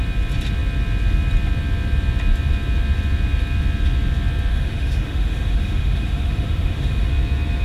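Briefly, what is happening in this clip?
Airbus A320 cabin noise in flight: a steady low rumble of the engines and airflow, with several faint steady whining tones above it.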